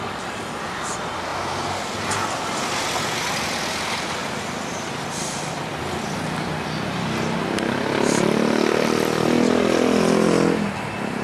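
Boeing 737-800's CFM56 turbofan engines at takeoff thrust during the takeoff roll: a loud, steady jet noise that builds as the airliner approaches, with a pulsing drone from about six and a half seconds in that drops off suddenly near the end.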